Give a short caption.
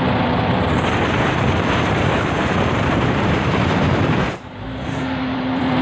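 Suzuki Alto 660's three-cylinder engine running with its loose fan belt making a squeaking 'choo choo' noise: the belt needs tightening at its adjuster.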